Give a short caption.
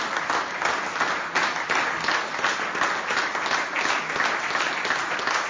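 A room of diners applauding, many hands clapping steadily, with some claps close by.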